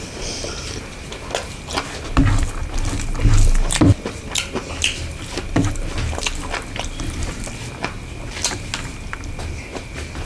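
Close-miked eating sounds: a person chewing rice and curry with wet mouth clicks and smacks, irregular throughout and busiest around two to four seconds in, with one sharp click at about four seconds.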